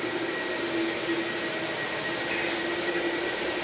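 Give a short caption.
Wet extraction vacuum running steadily with a constant hum, pulling cleaning solution and dissolved polish residue off a hardwood floor.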